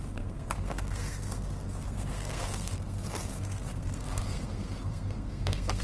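Crinkling and rustling of the blue sterile wrap of a basic dressing set as it is unfolded by hand, with scattered small crackles.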